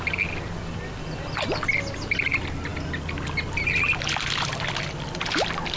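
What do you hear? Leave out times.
Birds chirping in short repeated phrases.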